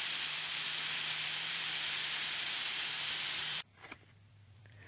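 Compressed air hissing out of a hand-held air blow gun, releasing the pressure from a pump-sprayer tank charged by a refrigerator compressor. The hiss cuts off suddenly about four seconds in, leaving a faint low hum.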